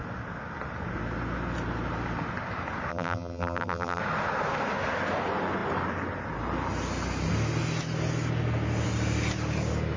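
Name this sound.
power drill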